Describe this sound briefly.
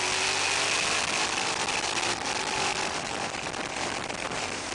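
Twin-cylinder motorcycle engine heard from the riding bike itself, its pitch rising and falling again and again as the throttle opens and closes through the bends, with wind rushing over the microphone. The recording is distorted because the camera's input level was set a little too high.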